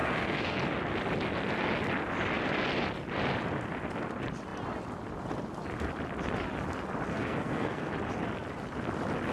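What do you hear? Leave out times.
Wind buffeting the microphone.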